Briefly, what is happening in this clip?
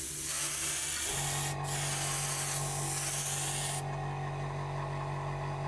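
Airbrush spraying white paint in short strokes: a hiss of air that stops and restarts many times.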